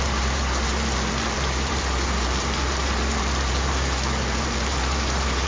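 Steady roar of a large waterfall, white water rushing over and around rocks, with a deep rumble underneath.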